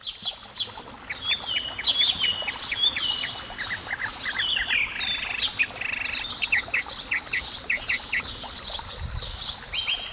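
Several songbirds singing together, a dense chorus of repeated chirps and trilled phrases that starts just under half a second in.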